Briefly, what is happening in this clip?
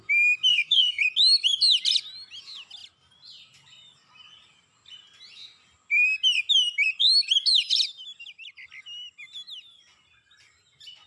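Oriental magpie-robin (kacer) singing.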